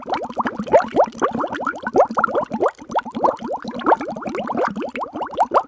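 Bubbling, gurgling liquid: a dense run of short rising plops, several a second, starting abruptly out of silence.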